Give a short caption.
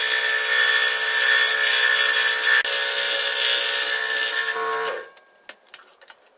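Scroll saw running and cutting a circle through a wooden blank.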